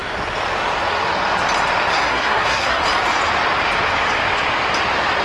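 Class 165/166 Networker Turbo diesel multiple unit passing close by, its wheel and engine noise growing louder, with faint clicks from the wheels on the track.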